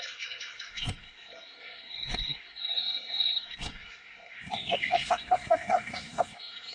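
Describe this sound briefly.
Small birds chirping steadily, broken by a dozen or so sharp knocks and short noises.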